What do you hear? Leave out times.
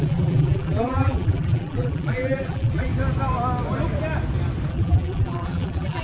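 Outdoor ambience.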